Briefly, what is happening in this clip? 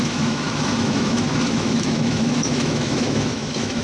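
Cessna 172M's four-cylinder Lycoming engine and its wheels on a grass runway, heard from inside the cabin as the plane rolls out on the ground.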